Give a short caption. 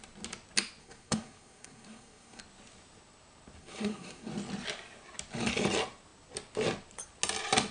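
Plastic Lego bricks clicking and snapping as they are pressed onto a model, with loose pieces knocking against each other and the table. The clicks come irregularly, in short busy clusters.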